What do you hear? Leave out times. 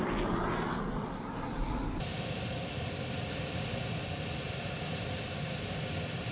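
F-35A Lightning II jet engine noise. First the jet rolls past, its sound sweeping as it goes.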